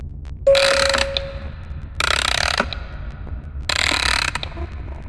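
Rasping, ratchet-like mechanical noise in four bursts of about half a second each, repeating about every second and a half. A short steady tone sounds under the first burst.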